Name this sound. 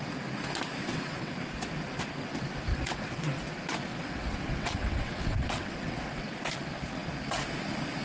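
knocks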